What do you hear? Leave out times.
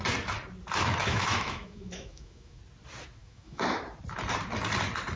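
Cotton fabric pieces being handled and shifted on a sewing table: irregular rustling, with several short sharp knocks and clicks as things are moved and set down.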